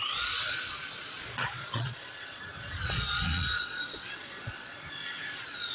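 Small electric motors and rotor blades of a toy flying LED ball spinning up at the start to a thin high whine, which holds steady and dips in pitch twice as the ball flies. Two sharp clicks about one and a half seconds in, the first the loudest.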